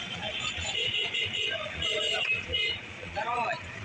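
Busy street: background chatter of people with traffic noise and several short vehicle horn toots.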